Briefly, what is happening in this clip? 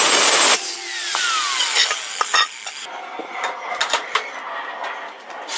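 Angle grinder with an abrasive disc grinding down weld beads on a steel plate. It grinds briefly.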